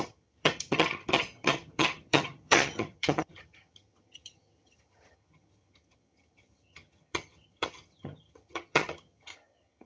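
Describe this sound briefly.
Metal knocks and clanks from a pocket bike's steel front fork being taken apart on a workbench.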